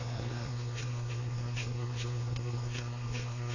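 Needle and thread being drawn through the plush fabric of a costume character head in hand sewing: a run of short, soft rasps, about two or three a second, from about half a second in. Underneath is a loud, steady low hum.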